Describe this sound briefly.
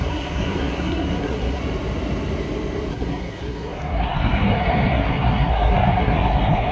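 An electric commuter train passing over a bridge, a steady running sound.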